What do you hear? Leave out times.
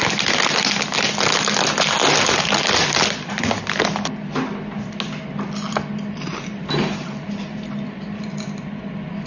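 Plastic chip bag being handled and opened.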